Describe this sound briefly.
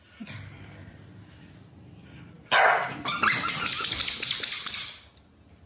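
Corgis barking at each other in two loud spells.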